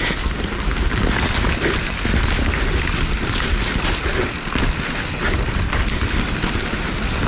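Mountain bike rolling along a rough trail: steady tyre and trail noise with low rumble, and many scattered clicks and rattles.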